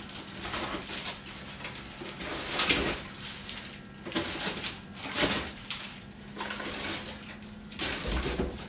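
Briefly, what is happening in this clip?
Irregular knocks, clicks and rustles of things being handled and moved about in a kitchen, with plastic packaging among them.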